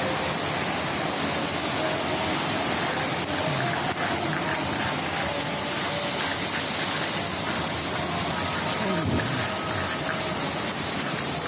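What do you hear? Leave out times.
Torrential rain pouring down steadily, a dense unbroken hiss of downpour on roofs and the flooded street.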